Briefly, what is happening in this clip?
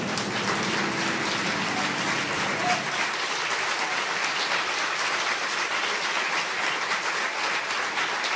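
Audience applauding.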